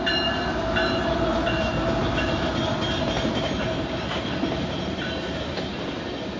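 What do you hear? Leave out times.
A train rolling past close by: steady wheel-on-rail noise with clicking over rail joints and squealing from the wheels.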